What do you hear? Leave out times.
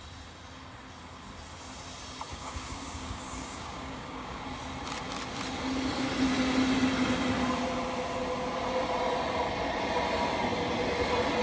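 A freight train of empty container flatcars and hopper wagons hauled by an EF65 electric locomotive, passing close by: wheels clattering rapidly over the rail joints.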